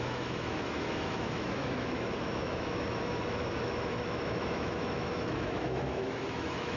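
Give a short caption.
JR Hokkaido H100-series diesel-electric railcars idling at the platform: a steady engine rumble with a low hum and no sharp knocks.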